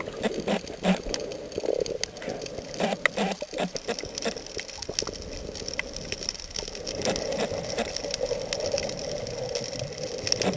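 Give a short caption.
Underwater sound, muffled and steady, with scattered crackling clicks.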